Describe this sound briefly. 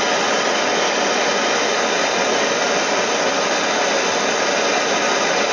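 Hose-fed gas torch burning with a steady hiss, its flame heating a pistol frame for silver soldering.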